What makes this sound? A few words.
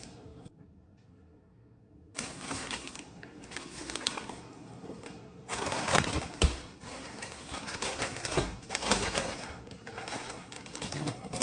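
knife chopping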